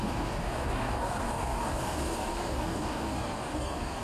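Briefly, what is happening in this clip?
British Rail Class 37 diesel locomotive.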